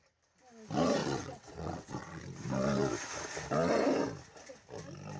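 Two tigers fighting, roaring and snarling in several loud surges starting about half a second in, easing into lower growling near the end.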